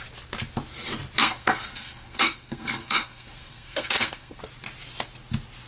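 White cardstock being folded and creased with a bone folder: the card rustles, with several sharp clicks and taps at irregular intervals as the folder and the card knock against the work surface.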